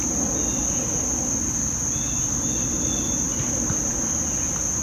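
Steady high-pitched insect drone of crickets over a low outdoor background rumble, with a few faint taps.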